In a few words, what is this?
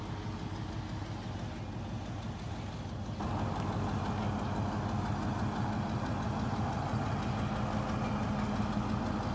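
car engine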